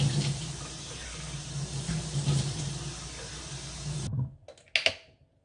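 Bathroom sink tap running, with water splashing as a face is washed over the basin. The water stops suddenly about four seconds in, and a couple of short sharp knocks follow.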